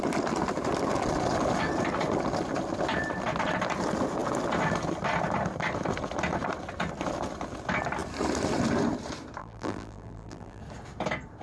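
Charcoal briquettes pouring out of a paper bag into a ceramic kamado grill, a dense clatter for about nine seconds. Scattered clicks follow as the briquettes are shifted around by hand.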